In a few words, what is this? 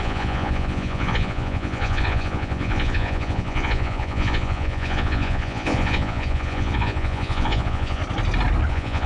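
tractor engine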